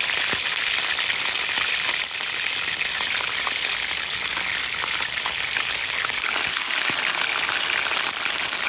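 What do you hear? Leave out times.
Food frying in hot oil in a frying pan: a steady sizzle with dense crackling spatter.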